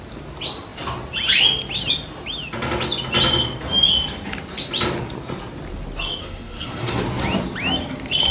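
Canary chicks begging at feeding with faint, short, high chirps that sweep up and down in pitch, coming every second or so. From about seven and a half seconds in, a continuous rapid high-pitched trill takes over and grows louder.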